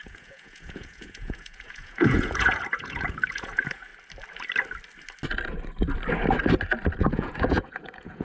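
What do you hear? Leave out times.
Underwater sound picked up by a GoPro in its waterproof housing: water rushing and gurgling past the camera, with irregular muffled knocks and crackles.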